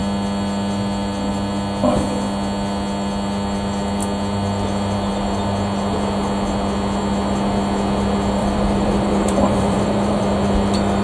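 High-current step-down transformer humming steadily under heavy load while driving over a thousand amps through a steel padlock hasp that glows red hot. A faint knock about one and a half seconds in.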